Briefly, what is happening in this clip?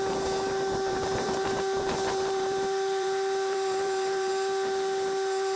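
A steady, unchanging hum at one pitch with overtones, with faint scattered taps and scrapes underneath.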